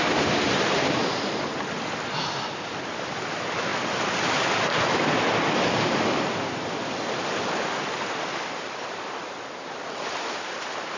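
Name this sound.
ocean waves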